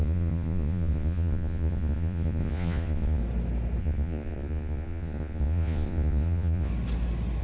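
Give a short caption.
Car engine and tyre noise heard from inside the cabin while driving: a steady low rumble, with the engine's pitch shifting slightly as the car changes speed. A few brief knocks come through, about five in all.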